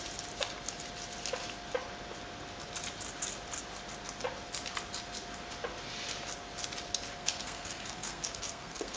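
Guinea pigs on a hard floor: a run of light, quick clicks and taps, sparse at first and thick from about two and a half seconds in, over a faint steady hum.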